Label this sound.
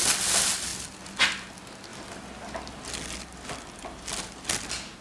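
pouring liquid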